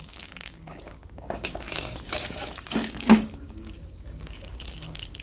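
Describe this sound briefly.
Small plastic toys being handled and knocked on a hard tile floor.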